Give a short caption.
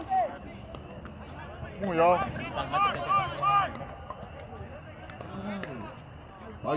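Shouts and calls from players and spectators at an outdoor soccer game, coming in short bursts.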